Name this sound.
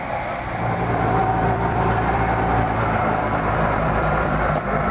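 diesel locomotive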